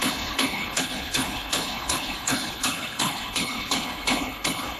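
Hammer striking metal in a steady, even rhythm, about three blows a second, each blow sharp with a short ring, as a part is driven into place under a Humvee's front end.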